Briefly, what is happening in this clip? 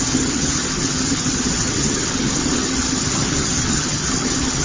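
Steady, even hiss with a low hum underneath, unchanging throughout; no bird calls or other distinct sounds stand out.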